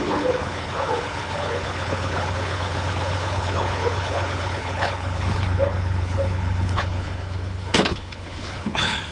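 Vehicle engine idling steadily. There is a sharp knock about seven and a half seconds in and a lighter one a second later.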